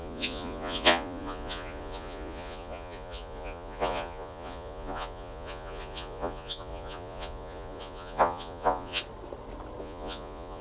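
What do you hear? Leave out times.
Close-up eating sounds of two people: chewing and mouth clicks, mixed with metal spoons and forks tapping and scraping as they scoop rice and siomai off a wooden board. The clicks come irregularly.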